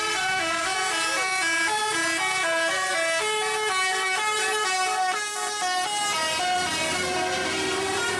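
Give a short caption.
Telolet multi-tone bus air horns playing tunes, with several notes sounding together and stepping from pitch to pitch.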